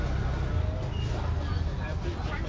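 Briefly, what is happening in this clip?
Busy street-market ambience: several people talking over one another, over a steady low rumble of traffic.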